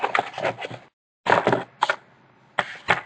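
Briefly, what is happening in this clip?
Hard plastic card cases and cards being handled and set down on a wooden tabletop.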